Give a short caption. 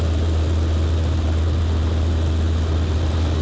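Cessna 140A's small flat-four piston engine and propeller running at a steady, loud drone.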